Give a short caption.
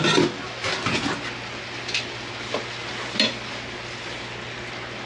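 A cooking utensil knocking and scraping against a frying pan as ground sirloin is chopped up while it fries, over a low sizzle. The knocks come in busy clusters.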